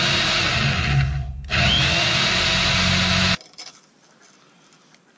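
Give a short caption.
Harbor Freight Bauer portable bandsaw running on a bench table.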